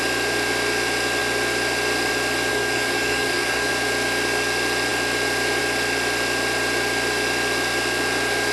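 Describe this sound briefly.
Electric water motor pump running steadily, a continuous motor whir with a steady high-pitched whine over it and no change in speed.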